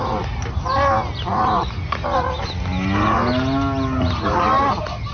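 Cow mooing once, a long call that rises then falls, about halfway through, amid farmyard fowl calls.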